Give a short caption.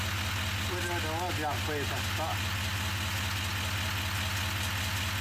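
Chevrolet Silverado 2500HD pickup's engine idling steadily, a low even hum that does not change.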